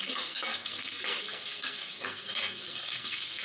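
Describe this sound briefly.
Cashew nuts and whole spices frying in hot oil in an aluminium pressure cooker: a steady crackling sizzle. Through it come many short clicks and scrapes as a slotted metal spatula stirs against the pan.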